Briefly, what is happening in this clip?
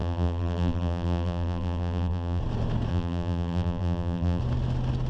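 Car cabin noise while driving in rain: a steady engine hum under road and rain noise.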